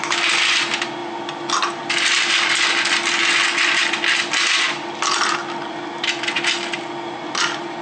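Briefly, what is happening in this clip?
A metal spoon stirring and clinking against a glass mug over a steady appliance hum.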